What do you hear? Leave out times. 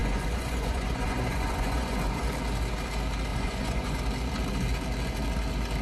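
Steady rushing of a brazing torch flame held on a copper refrigerant line joint.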